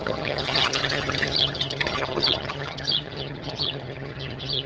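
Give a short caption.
Small waves lapping and splashing against a harbour pier.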